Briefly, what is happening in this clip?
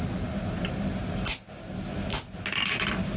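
Hammer blows on a handled punch drifting a hole through a red-hot steel tong jaw on a steel block.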